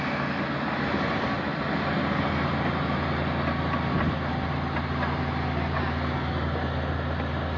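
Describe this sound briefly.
LiuGong B160C crawler bulldozer's diesel engine running steadily under load as it pushes soil with its blade.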